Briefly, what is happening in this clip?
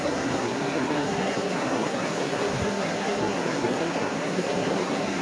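Mississippi River rapids: whitewater pouring over a low rock weir, a steady, unbroken rushing of water.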